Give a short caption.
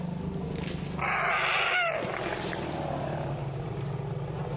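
African elephants in a herd vocalizing.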